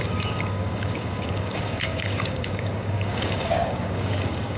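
Hand mixing wet chilli-mustard pickle paste in a stone bowl: faint wet squishing with a few light clicks, the sharpest about two seconds in.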